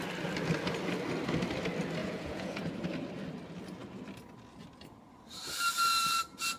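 Miniature railway train running along ground-level track, its wheels clattering and ticking over the rail joints. About five seconds in, the little steam locomotive's whistle blows: one breathy blast of nearly a second, then a short second toot.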